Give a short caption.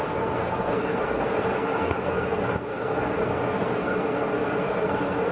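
Sharp VH3 milling machine running under power, its vertical power feed travelling upward: a steady mechanical hum with several steady whining tones.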